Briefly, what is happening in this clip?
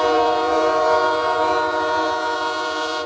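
Diesel passenger train running by with its locomotives working and wheels on the rails.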